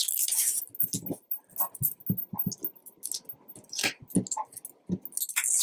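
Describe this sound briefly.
Backing paper being picked and peeled off strips of double-sided tape on a sheet of craft paper: scattered small fingernail clicks and scratches.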